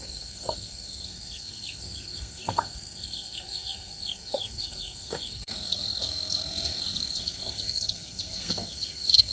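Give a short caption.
Rural outdoor ambience with no speech.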